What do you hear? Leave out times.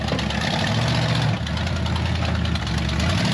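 Off-road vehicle engine running under load on a trail.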